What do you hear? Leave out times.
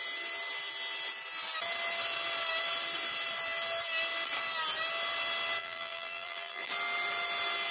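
Thickness planer running steadily, its motor pitch sagging briefly several times as boards feed into the cutter head under load.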